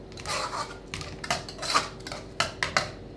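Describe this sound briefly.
Metal spoon stirring minced chicken larb in a metal saucepan.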